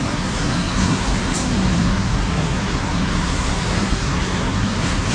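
Steady machine hum with an even hiss, and a couple of faint clicks.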